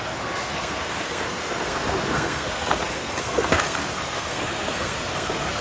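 Steady rushing of a mountain stream, with a few light crunching footsteps on the stony trail a little past the middle.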